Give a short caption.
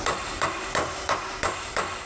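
A small hammer lightly tapping a new Moog universal joint bearing cap into the steel driveshaft yoke.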